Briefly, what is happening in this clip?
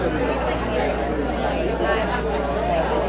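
A roomful of people talking at once in pairs and small groups: overlapping, indistinct conversation chatter.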